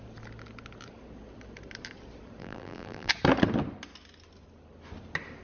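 A pick scraping and clicking against the plastic of a car door speaker and its mounting ring, then a single loud crack about two and a half seconds in as the speaker is forced out of the ring and the plastic breaks.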